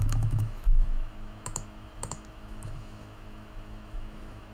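Computer keyboard keystrokes clicking as a short word is typed, with a dull thump about a second in; the clicks thin out after about halfway.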